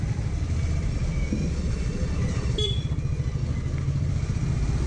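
Hero Glamour Xtec 125 motorcycle's single-cylinder engine running steadily at low speed, with a short, sharp high-pitched sound about three seconds in.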